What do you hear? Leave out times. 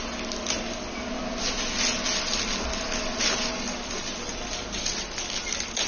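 Rustling and scattered light clicks as a nylon insulated delivery backpack with a foil lining is handled, over a faint steady hum.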